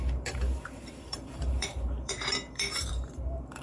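Cutlery clinking and scraping against glass dishes while eating, in a series of sharp, irregular clinks.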